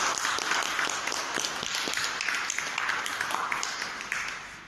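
A few people clapping their hands, with individual claps heard separately, dying away about four and a half seconds in.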